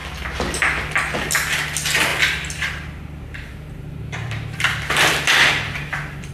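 Khevsur sword's steel blade swishing through the air as it is swung, a series of quick swishes, the loudest about four and a half seconds in, over a steady low hum that cuts off just before the end.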